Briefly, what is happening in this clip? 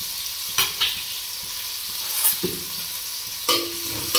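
Chopped onions and garlic sizzling in hot oil in a metal pot, the sizzle slowly fading.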